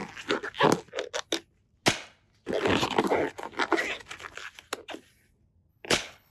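Black disposable gloves being pulled onto both hands, a rubbery crinkling and stretching rustle, with two sharp snaps, one about two seconds in and one about six seconds in.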